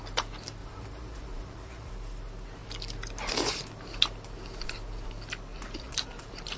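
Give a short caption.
Close-up eating sounds: biting into and chewing a crisp fried bread chop.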